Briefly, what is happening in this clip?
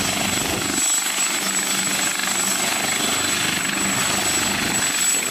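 AgustaWestland AW139 air ambulance helicopter running on the ground with its main rotor turning, before lift-off.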